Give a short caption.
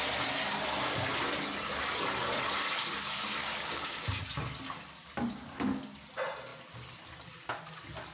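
Water rushing into a squat toilet pan and down its drain.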